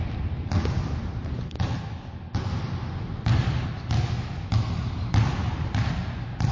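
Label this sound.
basketball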